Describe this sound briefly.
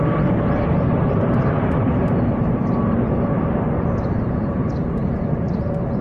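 Boeing 777-300ER's GE90-115B turbofans at takeoff climb power as the airliner climbs away: a steady jet roar with a fan whine that slides slightly lower in pitch.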